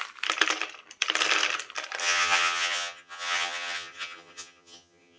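Dry dog kibble poured from a plastic tub into a slow feeder dog bowl, rattling and pattering against the bowl's raised lobes in three pours over about four seconds, followed by a few stray pieces clicking.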